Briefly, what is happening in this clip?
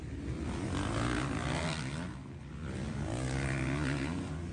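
A full start gate of 450-class motocross bikes revving hard together and launching off the line, many engine notes piled on top of each other.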